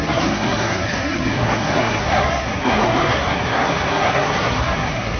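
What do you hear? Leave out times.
Intermodal container freight train, headed by a Class 186 electric locomotive, passing close by: a loud, steady rumble of wheels on rails with a rhythmic clatter from the container wagons.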